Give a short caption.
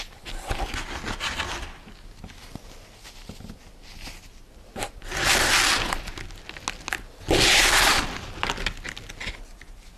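Clumps of baking soda crunching and crumbling as they are squeezed in the palms. There are several louder crunches.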